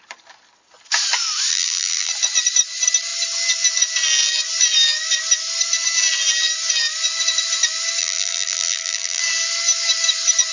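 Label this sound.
angle grinder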